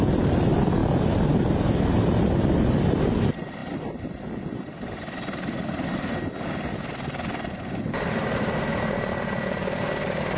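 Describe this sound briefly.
Several Russian military helicopters, Mi-24 and Mi-28 attack helicopters among them, with rotor blades and turbine engines running as they taxi, lift off and fly past. The sound is steady but changes abruptly in level and character several times, cut from one shot to the next.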